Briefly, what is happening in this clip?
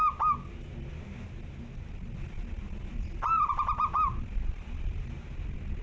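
Zebra dove (perkutut) cooing.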